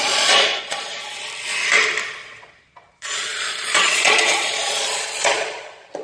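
Scoring wheel of a manual push tile cutter scratching across a narrow strip of tile: two long scraping passes of about three seconds each, with a short break between and a few clicks.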